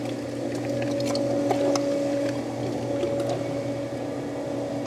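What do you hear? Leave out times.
Commercial electric meat grinder running with a steady hum while grinding bear meat into burger, with scattered small clicks as the meat is pushed through.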